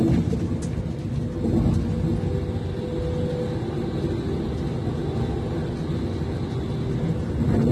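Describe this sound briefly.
Interior running noise of a Class 390 Pendolino electric train: a steady low rumble.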